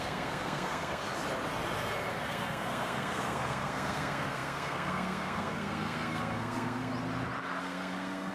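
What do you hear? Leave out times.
Lockheed P-3 Orion's four turboprop engines droning on final approach to land, gear down, a steady rushing drone that slowly grows louder.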